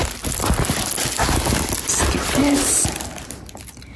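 Irregular crinkling of the clear plastic cover film on a diamond painting canvas as the canvas is handled, dying away near the end.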